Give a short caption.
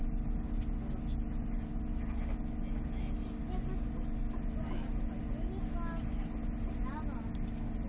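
Steady running noise inside an X2000 high-speed train carriage at speed: a constant low roar of the wheels and running gear, with a hum of a few steady tones.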